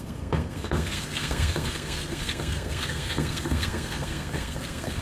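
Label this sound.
dough rolling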